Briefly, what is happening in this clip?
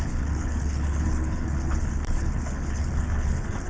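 A 43-foot tag-axle motorhome driving slowly on a paved road: a steady low rumble of engine and tyres, with a few faint clicks and rattles.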